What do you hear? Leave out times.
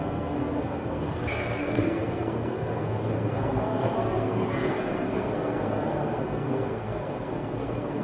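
Celluloid table tennis ball pinging off the table and bats: a couple of single bounces early.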